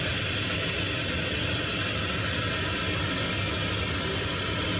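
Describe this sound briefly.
Steady hiss with a low hum from a lidded stainless steel pot of adobo cooking on an induction hob.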